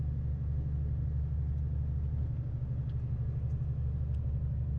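Long-haul truck's engine and road noise heard inside the cab while driving: a steady low drone that holds even throughout.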